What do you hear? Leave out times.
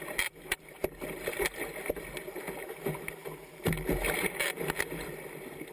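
Muddy river water rushing and splashing against the bow of a kayak as it runs riffles, heard close up from the deck.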